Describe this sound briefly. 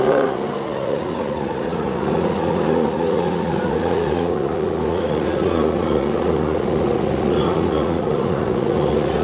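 Suzuki Hayabusa's inline-four engine revved hard during a burnout.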